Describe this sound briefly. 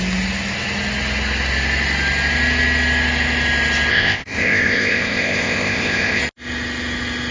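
Flatbed tow truck's engine running steadily, in several short clips that cut off abruptly.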